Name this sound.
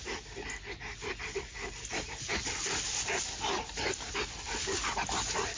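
dog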